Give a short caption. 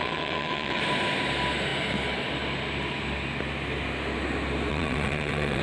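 Newag Impuls 2 hybrid multiple unit passing close and pulling away: a steady low engine drone under the rumble of wheels on the rails.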